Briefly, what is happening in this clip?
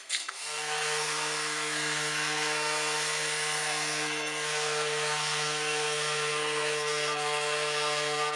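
A few uneven rubbing strokes.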